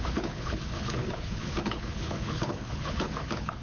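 Metal tongs clicking and scraping against a frying pan as octopus tentacles are turned in a reducing squid-ink sauce, a rapid run of short irregular clicks over a light sizzle and a steady low rumble.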